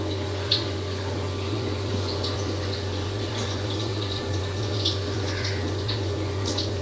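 Battered egg pieces deep-frying in oil in a small kadai: a steady sizzle with scattered crackles and pops, over a steady low hum.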